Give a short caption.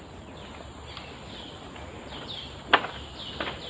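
Footsteps on a slatted boardwalk.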